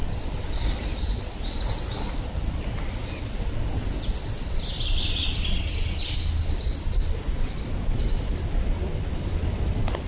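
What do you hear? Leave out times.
Small songbirds singing in woodland, in three high chirping phrases, over a steady low rumble of wind or handling noise on the camera's microphone.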